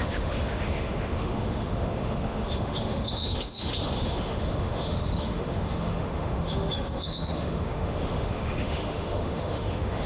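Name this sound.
bird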